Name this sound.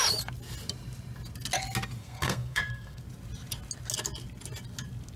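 electric screwdriver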